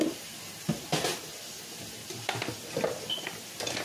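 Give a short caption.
Dishes being washed by hand at a kitchen sink: a run of clinks and knocks of cups and dishes mixed with scrubbing and rinsing noise.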